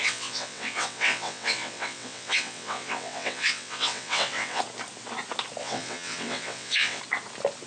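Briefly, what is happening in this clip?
A man biting and chewing food close to the microphone.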